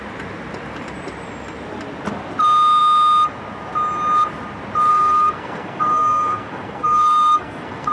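Truck backup alarm, most likely on a flatbed tow truck, beeping loudly about once a second from about two and a half seconds in, over steady vehicle noise.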